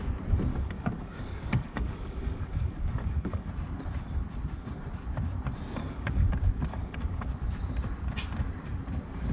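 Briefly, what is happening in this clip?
Light handling noises as the 13 mm battery hold-down bolt is undone.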